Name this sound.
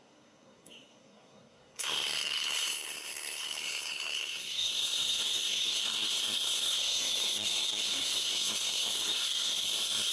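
TIG welder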